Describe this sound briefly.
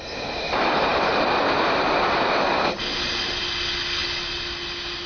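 Fighter pilot's breathing picked up by the oxygen-mask microphone on the cockpit intercom.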